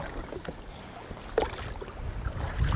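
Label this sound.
boat on water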